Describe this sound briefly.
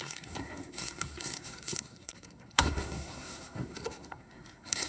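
Small socket ratchet clicking in short irregular runs as the engine-mount bolts under a mini bike frame are loosened, with occasional knocks of the tool against the metal.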